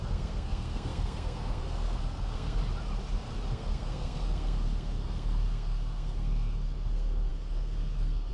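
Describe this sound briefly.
Nissan Patrol Y60 driving through deep floodwater, heard from inside the cab: a steady low engine rumble under a continuous wash of water against the vehicle.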